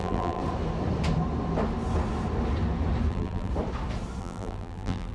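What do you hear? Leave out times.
Hankai Tramway Mo 161 tram running along street track, heard from inside the car.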